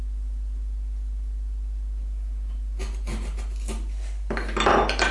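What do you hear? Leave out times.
Steel bench chisel paring wood by hand in a notch: a few short scraping clicks.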